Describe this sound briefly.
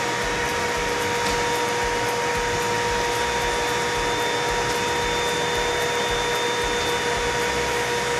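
Blower pressurizing an ASTM E1105 window water-test chamber, running steadily with a constant two-pitch hum while the chamber pressure stabilizes.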